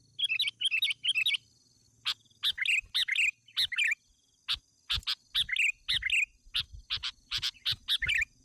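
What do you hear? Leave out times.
Male sooty-headed bulbul singing its loud territorial call.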